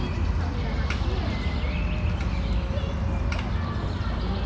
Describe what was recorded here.
afternoon ambience in Park Górnik, kids playing, distant rush hour traffic, (Sony PCM D50)